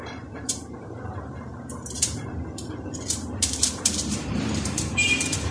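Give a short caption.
Metal table knife spreading mayonnaise over a slice of bread, a soft scraping with scattered clicks of the knife.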